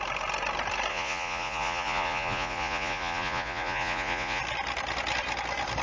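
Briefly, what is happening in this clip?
International Harvester TD-18 crawler's diesel engine running steadily as it pulls a train of freighting sleighs. The owner says the engine has diesel injector problems.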